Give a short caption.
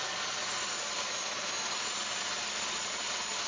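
Clicks and knocks as the tooling is handled.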